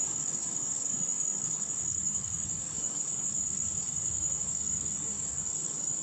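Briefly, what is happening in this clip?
Steady high-pitched drone of insects, unbroken.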